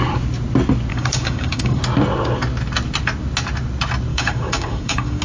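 Scattered light clicks and taps of a small metal bolt and nut being fitted through a plastic blaster body by hand, with two sharper knocks about half a second in.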